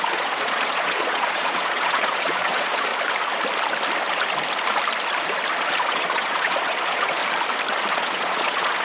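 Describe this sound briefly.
Creek water flowing steadily: an even rush with many small splashes throughout.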